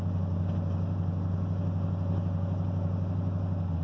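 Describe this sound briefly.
Dually pickup's engine and new exhaust, heard from inside the cab while cruising: a steady low growl through fiberglass-packed mufflers and leak-free headers.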